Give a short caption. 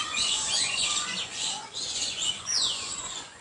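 A flock of small birds chirping and twittering in a dense, busy chorus of quick high calls.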